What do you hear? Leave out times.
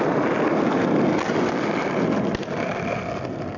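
Skateboard wheels rolling on asphalt, a steady rough rumble, with a couple of sharp knocks.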